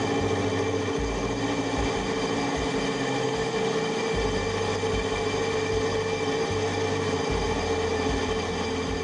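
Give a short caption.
Milling machine running with an end mill cutting a metal locomotive frame plate.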